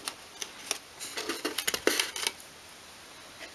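Light handling noise from hands working on a small wooden model shed: scattered short clicks, taps and rustles, dying down near the end.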